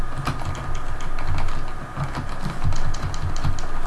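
Typing on a computer keyboard: irregular keystroke clicks with dull low knocks under them.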